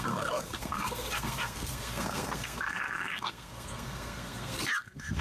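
English bulldogs play-wrestling, making short dog vocal noises in irregular bursts, with a brief lull about four and a half seconds in.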